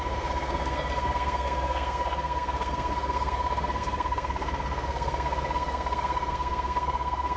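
Diesel locomotive engine running at a steady speed: a deep low note with a steady high whine over it, the level fluttering quickly.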